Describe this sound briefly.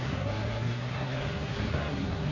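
Classic car engines pulling away and driving past one after another, each engine note rising as it accelerates.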